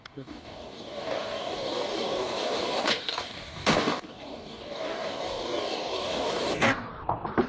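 Skateboard wheels rolling on concrete, growing louder as the board comes closer, with a few sharp board clacks. Near the end come the pop of the tail for a high ollie and the landing about a second later.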